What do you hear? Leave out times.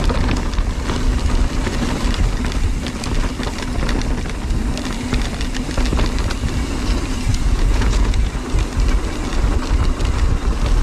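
Mountain bike riding down a dirt singletrack: low wind rumble on the microphone, tyres rolling over dirt and leaves, and the bike rattling and knocking over bumps throughout.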